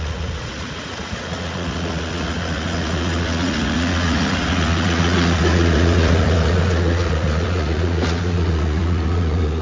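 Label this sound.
car engine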